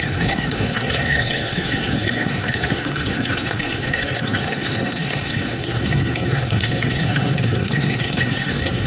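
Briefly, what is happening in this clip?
Aquarium water bubbling and trickling steadily, with a fine crackle of air bubbles breaking at the surface and filter water running.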